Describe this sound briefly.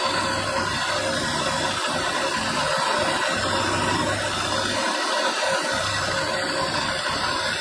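Bench-mounted electric motor spinning a long spindle with a small carving bit, grinding onyx marble as the sculpture is pressed against it: a steady whirring and grinding hiss that runs without a break.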